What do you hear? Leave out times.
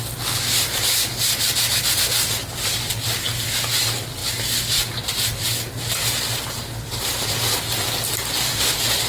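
Paper napkin rubbing and crinkling as fingers are wiped clean, a continuous run of short scratchy rustles over a steady low hum.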